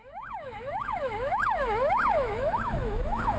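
Police car siren in a fast yelp, the pitch whooping up and down about twice a second, fading in over the first second. A low rumble joins about three seconds in.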